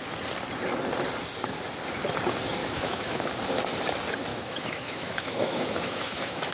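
Steady high-pitched insect drone, with footsteps and the swish of legs pushing through tall grass.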